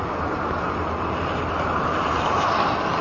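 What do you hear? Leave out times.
Bachmann Class 150 model train running on garden track: a steady whirr from its motor and wheels on the rails that grows louder as it passes close by, over outdoor background noise.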